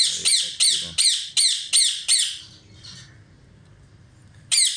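Parrot squawking over and over, sharp calls that each fall in pitch, about two and a half a second. The squawks stop about two and a half seconds in and start again near the end.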